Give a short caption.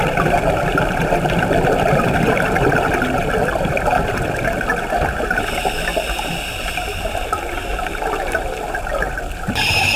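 Underwater noise of a scuba dive, heard through the camera housing: a steady low rumble and gurgle of exhaled bubbles, broken several times by a hissing breath drawn through the regulator.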